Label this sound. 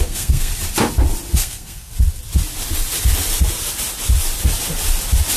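thumps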